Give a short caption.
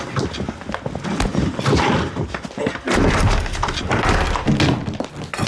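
A physical scuffle: a run of irregular thuds, bumps and shuffling as a man grabs and hauls a struggling boy.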